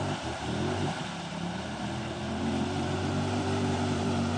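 ATV engine revving hard under load as the quad churns through a deep mud hole, its tyres throwing muddy water. The revs waver and dip in the first second or so, then climb and hold high and steady.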